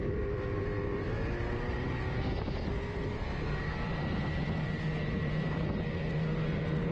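Small outboard motor pushing an inflatable boat along at cruising speed. Its pitch shifts slightly a couple of times, over the rush of water and wind.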